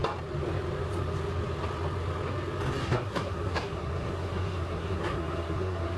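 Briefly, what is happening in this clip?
Large kitchen knife cutting a sheet of roasted beef on a plastic cutting board: irregular sharp taps and clicks of the blade against the board over a steady low hum.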